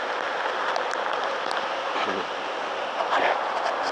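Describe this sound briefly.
Steady hiss of rain falling on the woods, with scattered sharp ticks and rustles as the camera is handled.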